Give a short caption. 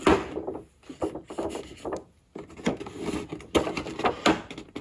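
Cardboard cake box being handled and opened: scattered sharp knocks and clicks with light rustling of the card.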